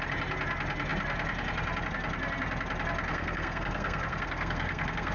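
Motorboat engine running steadily, with a fast, even pulse.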